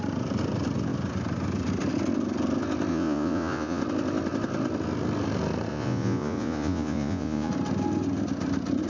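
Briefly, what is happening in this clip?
Dirt bike engine running while being ridden on a trail, its revs rising and falling with the throttle.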